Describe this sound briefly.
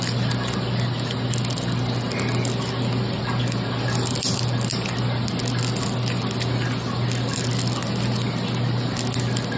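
Putty-based cracking slime being squeezed, stretched and pulled apart by hand.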